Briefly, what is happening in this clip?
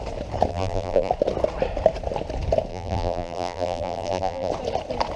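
Many horses' hooves clip-clopping on a tarmac road, overlapping hoofbeats from a group of riders on the move.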